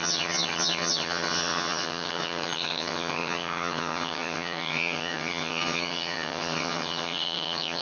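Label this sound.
wildlife chirping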